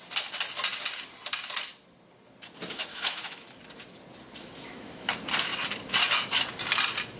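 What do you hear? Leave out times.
Quarters clattering out of a change machine's coin hopper into its metal coin cup as it pays out $5 in change. The coins come in quick runs.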